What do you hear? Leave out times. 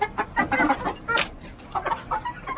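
A small mixed-breed flock of chickens clucking almost continuously while they feed, with many short, sharp taps of beaks pecking at the ground mixed in.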